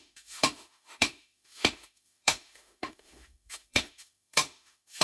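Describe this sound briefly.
Bricklaying: a run of sharp taps and clinks as a steel trowel and fired clay bricks knock together while the bricks are set in mortar.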